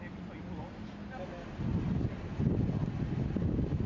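Uneven low rumble of wind and handling noise on a handheld camera's microphone as it is moved, growing louder about two seconds in, over faint voices.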